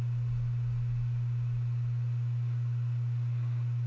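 Steady low electrical hum on one unchanging pitch.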